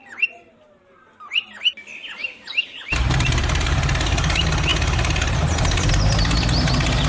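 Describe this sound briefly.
Small birds chirping.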